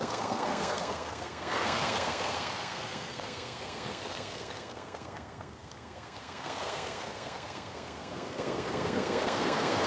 Soundscapes > Nature
Ocean Pier - Churning, Sloshing Waves, Salt Spray
Waves breaking against a concrete pier. Recorded with a Zoom H2n in 4 channel surround mode
beach, breaking, breaking-waves, coast, coastal, crashing, lapping, ocean, pier, relaxing, sea, sea-shore, seashore, seaside, shore, splash, splashing, spray, surf, tide, water, wave, waves